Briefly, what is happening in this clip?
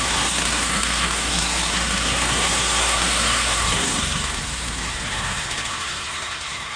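Briggs & Stratton portable generator's single-cylinder overhead-valve engine running steadily with no load, at about 3700 rpm, within spec.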